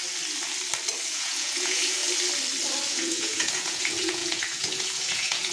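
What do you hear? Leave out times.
Hot oil sizzling steadily in an aluminium kadhai as chopped green chillies and garlic fry in a spice tempering, with a few light clicks.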